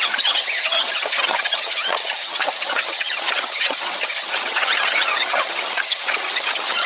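Small sea waves lapping and splashing against the jetty's pilings and the shore below: a continuous, irregular patter of little splashes.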